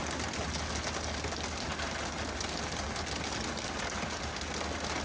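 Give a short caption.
Steady low drone of a fishing boat's engine running, under a constant hiss of rushing water.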